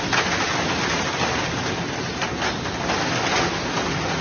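Rain falling steadily in a windy storm, an even hiss with a few brief louder gusts.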